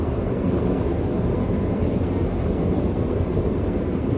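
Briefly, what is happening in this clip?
Passenger train heard from an open carriage window: a steady rumble with no distinct knocks or calls.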